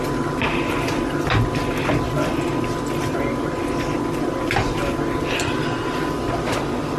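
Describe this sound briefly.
Sliced onion and habanero pepper sizzling steadily in a nonstick frying pan over medium-high heat, stirred with a silicone spatula. A few sharp knocks of the spatula against the pan stand out.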